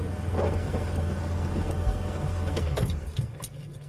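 A vehicle engine idling with a steady low hum, which cuts off about three seconds in, followed by a few light clicks.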